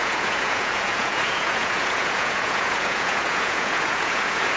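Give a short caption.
A large concert-hall audience applauding in a long, steady ovation, with a few faint shouts now and then.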